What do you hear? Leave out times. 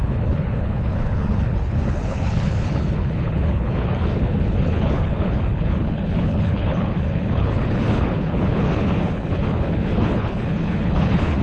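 Steady road rumble and wind noise from a moving car.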